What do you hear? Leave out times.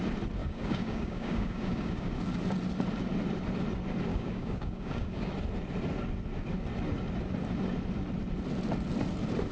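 Passenger train running, heard from an open carriage window: a steady rolling rumble of the coach wheels with a clickety-clack over the rail joints.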